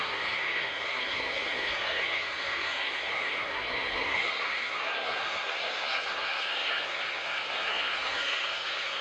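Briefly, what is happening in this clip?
E-3A Sentry's four TF33 turbofan engines whining as the jet taxis at low power, over a steady rushing noise.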